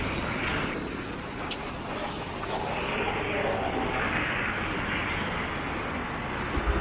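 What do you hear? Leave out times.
City street traffic: steady road noise from cars driving on a wide multi-lane road.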